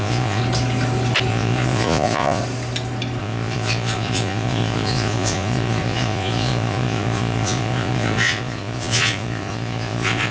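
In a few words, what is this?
garlic press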